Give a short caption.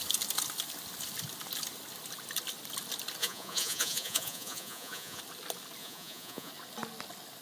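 Chopped roasted peppers sliding wetly from an enamel bowl into the hot oil and onions of a cauldron.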